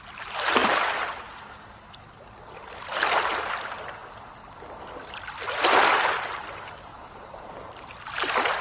Soundscapes > Nature
The recorder was on a mini tripod right next to where the waves/wash were landing. This beach is opposite the port of Southampton, so there is a constant low rumble in the background from all the goings on over there. Zoom H5 Studio, on board XY mics, deadcat.